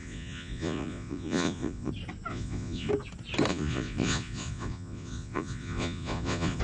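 Scattered sharp metallic clicks and clinks from a Yamaha R15 V4's exhaust parts being handled and fitted under the engine, the loudest about halfway through.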